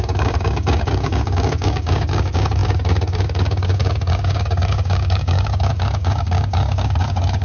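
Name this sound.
car engine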